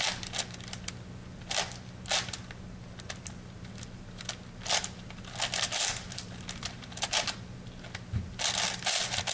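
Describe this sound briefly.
Plastic layers of an 8x8 puzzle cube clacking as they are turned by hand, in quick runs of clicks broken by short pauses.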